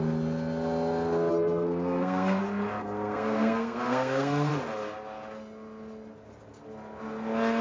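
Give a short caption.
BMW M4 GT4 race car's twin-turbo straight-six heard from the cockpit under hard acceleration, climbing in pitch through the gears with a sudden drop at each of three upshifts.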